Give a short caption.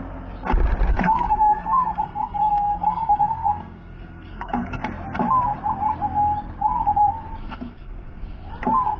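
Zebra dove (perkutut) cooing in four phrases, each a quick string of chopped notes.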